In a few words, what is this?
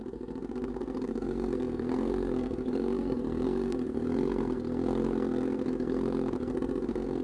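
motorcycle engine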